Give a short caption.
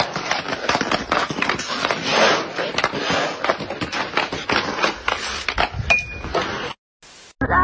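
Ice hockey stick blade clacking on a puck and skates scraping on ice during stickhandling.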